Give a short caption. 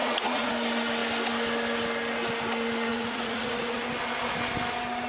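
Radio-controlled model powerboat running flat out across the water, its small motor giving a steady high-pitched whine that holds one pitch.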